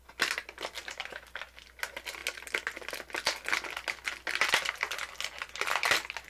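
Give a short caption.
Clear plastic doll packaging crinkling and rustling as it is handled and pulled open, in irregular bursts with quiet pauses between them.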